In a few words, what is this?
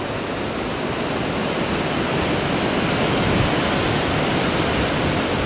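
ambient noise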